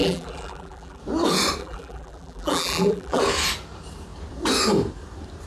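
A person coughing, about five separate coughs roughly a second apart, two of them close together in the middle.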